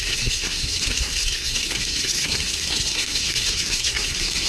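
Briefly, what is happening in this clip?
Garden-hose water spraying out around the flush muffs on a MerCruiser sterndrive and splattering onto gravel ground in a steady splash. This is the flushing supply running to feed the engine cooling water before it is started.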